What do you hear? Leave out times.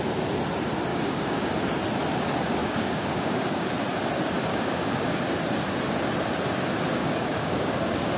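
A wide river waterfall running high with rain-swollen, foamy water, pouring over the drop in a steady, loud rush.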